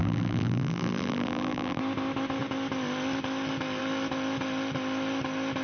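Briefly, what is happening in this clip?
Off-road buggy's engine working at part throttle with a few brief lifts off the throttle.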